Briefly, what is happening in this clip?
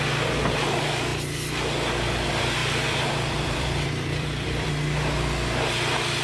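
Pressure washer running steadily with a constant hum, its water jet hissing against a steel piece and washing off rust and loosened paint left by electrolysis.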